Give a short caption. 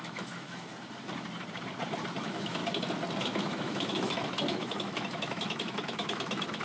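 M1A1 Abrams tank's AGT1500 gas turbine running with a steady hissing whine as the tank rolls off the transporter trailer and drives past, its tracks clanking in rapid clicks.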